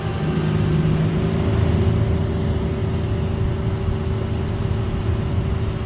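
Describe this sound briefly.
Cat 304 mini excavator's diesel engine running steadily at idle.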